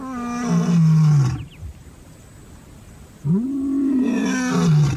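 Lion roaring: two long, moaning calls a couple of seconds apart, each rising, holding, then sliding down in pitch. It is a male's territorial roar, proclaiming his claim to the area.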